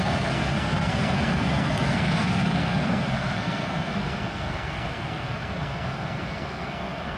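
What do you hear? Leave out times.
Boeing 737-800's CFM56-7B turbofan engines: a steady run with a faint whine.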